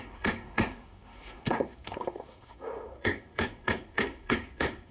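Sharp wooden knocks of repeated blows struck on a Ganzo 7453 folding knife to drive its blade into wood, as in batoning: about three a second, with a pause of about a second and a half midway.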